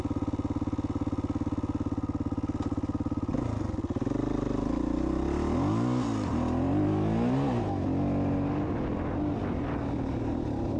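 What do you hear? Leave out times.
Engine running at a steady speed for most of the stretch.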